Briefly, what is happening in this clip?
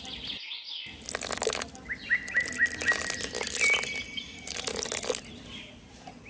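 Small birds chirping in quick runs in the background, over soft tapping and scraping as wet cement is poured from a small metal bowl and worked with a small trowel.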